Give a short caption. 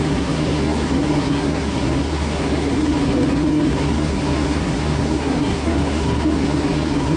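A machine running with a steady, unchanging hum at a constant pitch.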